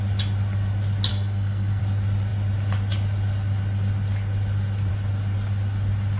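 A steady low hum, like a fan or mains hum, with a few short soft clicks as a baby macaque chews a piece of apple.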